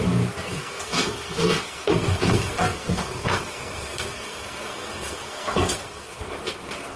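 Knocks and clatter of clothes-cabinet parts being handled and fitted together: a run of short hard taps, busiest about one and a half to two and a half seconds in, with one more sharp knock near the end.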